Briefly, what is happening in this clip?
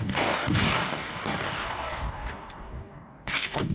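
Gunfire on an outdoor shooting range.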